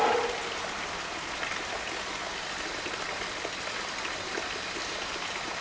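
Steady rush of running water, with a brief louder knock about half a second in.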